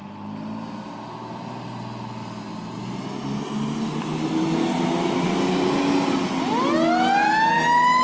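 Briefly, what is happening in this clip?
Fire truck engine running and rising in pitch as the truck pulls away.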